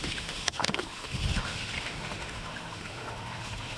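Spring water running from a stone fountain's spout and splashing into the stone basin below, with a plastic water bottle held under the stream near the end. A few sharp clicks come just under a second in.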